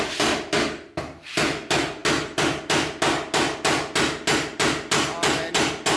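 Hammer driving a steel punch into the top of a safe door, about three quick blows a second, each with a short metallic ring, to knock back the lock inside.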